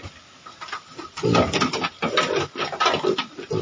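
Crossbred piglets grunting softly, with a light patter of hooves on the metal truck bed, starting about one and a half seconds in.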